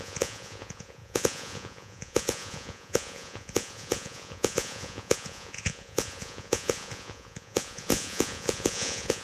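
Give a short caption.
Fireworks display.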